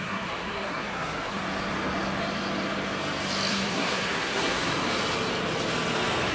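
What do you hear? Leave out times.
Airbus A320's CFM56 jet engines running loud as the airliner rolls out on the runway after touchdown, the sound easing as it slows and moves away.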